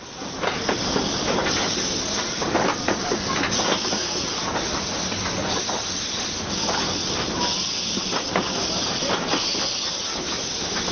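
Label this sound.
steam locomotive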